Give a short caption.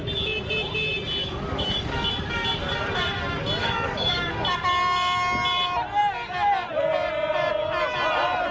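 Horns blaring in several long, held blasts in a street celebration, over a crowd of voices shouting and a constant noise of traffic.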